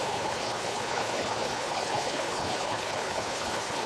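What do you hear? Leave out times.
Cessna 150's four-cylinder Continental O-200 engine and propeller heard from inside the cabin: a steady, loud drone mixed with rushing air on the approach to landing.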